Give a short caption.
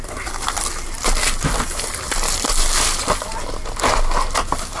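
Clear plastic shrink-wrap on a trading card hobby box crinkling and tearing as it is unwrapped, with irregular crackles and clicks.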